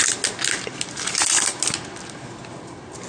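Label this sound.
card pack wrapper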